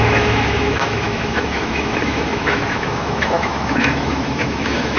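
Wooden chopsticks clicking against a ceramic rice bowl and plates while eating: a few small, sharp ticks, the sharpest about a second in.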